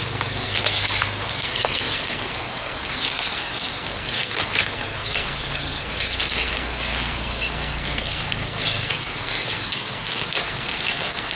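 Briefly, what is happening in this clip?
Fine-mesh nylon fishing net being handled: rustling, light knocks and water sloshing in the shallows.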